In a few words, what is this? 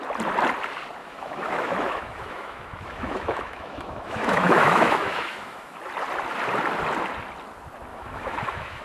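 ocean waves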